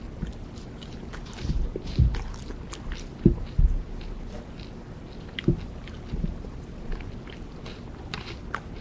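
Close-miked chewing of a bite of fried chicken thigh with its skin: irregular wet mouth clicks and smacks, with a few soft low thumps scattered through.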